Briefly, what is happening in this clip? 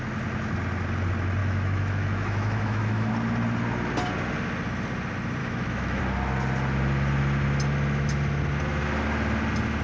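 Air-cooled Deutz F4L912 four-cylinder diesel of an Otokar M-2000 minibus, heard loud inside the cabin while driving, its pitch rising and falling as it pulls and eases through the gears.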